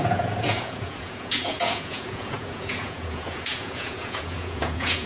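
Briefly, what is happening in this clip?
Cleaning with a trigger spray bottle and a cloth: a few short hissing sprays, rubbing, and scattered knocks of the bottle and other things set down on a cabinet top.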